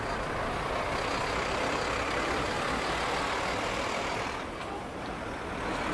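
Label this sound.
truck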